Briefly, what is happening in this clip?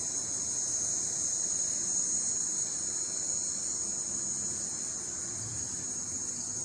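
Dense chorus of crickets trilling, a steady high-pitched sound that holds throughout.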